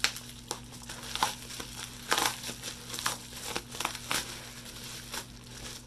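Bubble wrap being unwound and handled, crinkling and rustling with irregular crackles.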